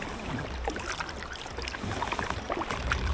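Kayak paddling on calm water: the double-bladed paddle's blades dipping in and dripping, making many small splashes and trickles, with water lapping along the hull of a Bonafide RVR 119 sit-on-top kayak, over a low rumble.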